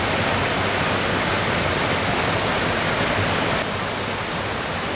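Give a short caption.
Creek water cascading over boulders, a steady rushing hiss.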